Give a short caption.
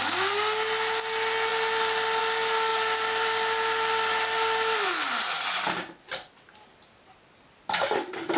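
Coffee beans being spooned into a De'Longhi electric blade coffee grinder with light clicks and rattles.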